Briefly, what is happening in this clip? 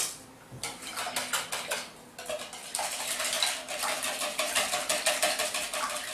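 Wire balloon whisk beating eggs and milk by hand in a plastic mixing bowl: fast, even strokes of the wire against the bowl, stopping briefly a few times. A couple of single clinks come just before the whisking starts.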